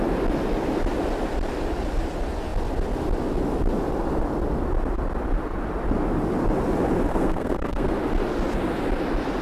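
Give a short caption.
Ocean surf.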